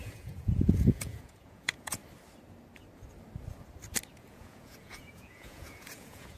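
A few sharp small clicks and scrapes from a steel grafting knife picking splinters out of the split in a cut quince stock. A brief low rumble about a second in is the loudest sound.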